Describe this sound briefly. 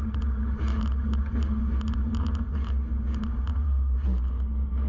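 Banger racing car's engine heard from inside its stripped-out shell, running hard with the pitch rising and falling as it revs up and down, over a heavy low rumble.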